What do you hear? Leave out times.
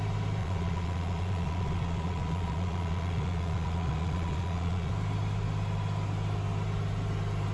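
John Deere loader tractor's engine running steadily while pulling a trailer stacked with round bales, heard from inside the cab as a loud, even low hum.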